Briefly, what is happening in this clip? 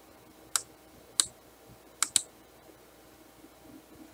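Computer mouse clicking in near silence.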